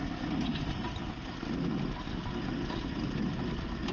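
Jeep AMC 232 inline-six engine idling steadily, with an exhaust leak where the manifold gasket has not sealed.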